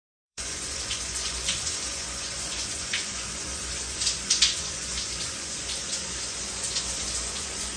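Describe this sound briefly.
Shower running.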